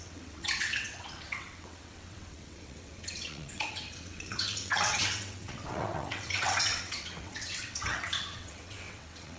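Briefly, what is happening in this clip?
Bathwater sloshing and splashing in irregular bursts as a person lying in a filled tub moves their arms and body through the water, over a steady low hum.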